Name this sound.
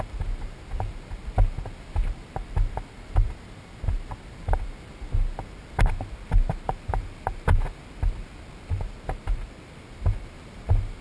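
footsteps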